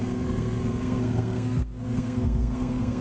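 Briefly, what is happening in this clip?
Motorboat engine running steadily at speed while towing, with the rush of the wake and wind buffeting the microphone in uneven low gusts.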